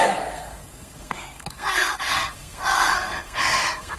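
Crowd shouting cuts off in the first half second. Then a woman gasps, with two or three long, heavy breaths.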